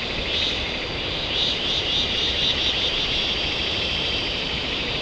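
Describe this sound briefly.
Steady outdoor background.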